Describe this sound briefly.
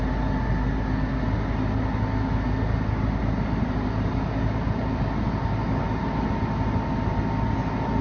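Meitetsu 3500 series electric train heard from inside the passenger car while running.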